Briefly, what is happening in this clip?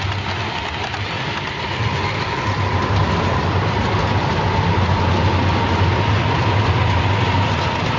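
Model trains running on the layout.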